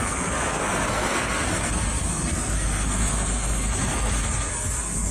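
Small waves breaking and washing up a sand beach, a surf hiss that swells in the first couple of seconds and then eases, with wind rumbling on the microphone.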